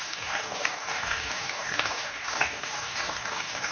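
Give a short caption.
Heavy rain falling on flooded ground, the drops splashing into standing water: a steady rushing hiss dotted with countless small splashes.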